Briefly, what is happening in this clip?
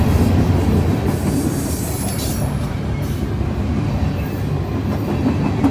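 Freight cars of a slow mixed freight train rolling past, their wheels clicking steadily over the rail joints. There are a few brief high-pitched wheel squeals.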